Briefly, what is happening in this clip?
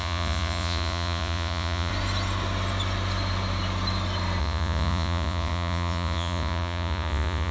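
Komatsu D53A crawler bulldozer's diesel engine running hard as it works dirt, a loud deep drone.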